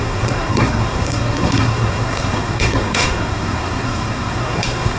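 Scattered small, sharp clicks and taps of a precision Phillips screwdriver and tiny screws against a Samsung Galaxy S3's plastic midframe as the screws are worked out, over a steady low hum. The loudest click comes a little after halfway.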